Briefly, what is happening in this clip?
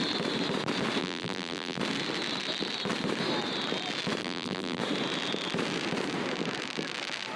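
Aerial fireworks going off: a dense stream of crackling pops and bangs from rising comets and bursting shells.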